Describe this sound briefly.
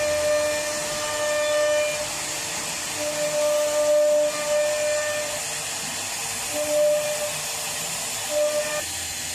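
CNC router spindle cutting a carved pattern into wood.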